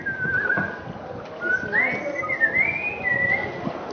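A person whistling a tune: one clear whistled line sliding between held notes, in two phrases, the second starting about one and a half seconds in and ending shortly before the end. Faint knocks and background noise lie underneath.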